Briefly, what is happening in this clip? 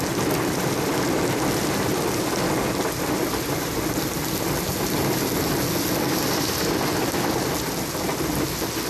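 Heavy monsoon rain pouring onto pavement and the car, a steady dense hiss.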